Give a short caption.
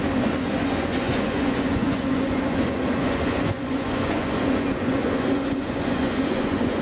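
Double-stack intermodal container train's well cars rolling past at close range: a steady rumble of steel wheels on rail, with a steady low hum running through it and scattered clicks of wheels over the rail joints.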